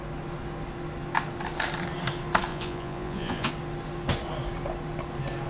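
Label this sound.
computer keyboard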